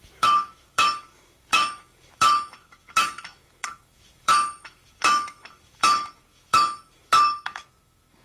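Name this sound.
hammer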